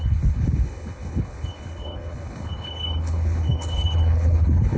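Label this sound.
smoke alarm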